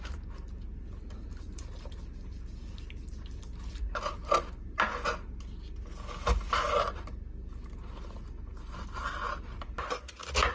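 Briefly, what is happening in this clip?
Chef's knife chopping cabbage and green onion on a wooden cutting board. A few separate cuts come first.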